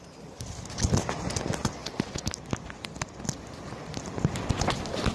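Handling noise from a phone being held with a finger over the lens and microphone: irregular sharp clicks and crackles of skin and fingers shifting against the phone, a few coming in quick clusters.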